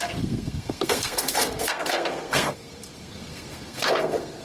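Handling noises: a quick run of clicks, knocks and scrapes lasting about two seconds, then one short scrape about four seconds in as a hand brushes the sheet-metal casing of a scrapped gas instant water heater.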